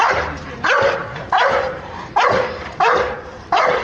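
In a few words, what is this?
dog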